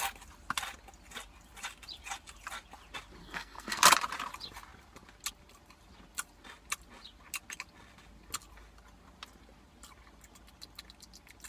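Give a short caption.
Crunching and chewing of dry protein tortilla chips in the mouth.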